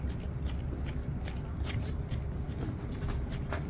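Eating noises close to the microphone: irregular wet clicks and smacks of biting and chewing over a low steady rumble.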